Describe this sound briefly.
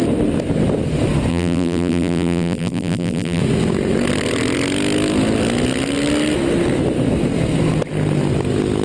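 Yamaha YZ450F single-cylinder four-stroke engine revving hard and shifting through the gears, heard on board: its pitch climbs again and again, dropping back at each gearchange or lift of the throttle.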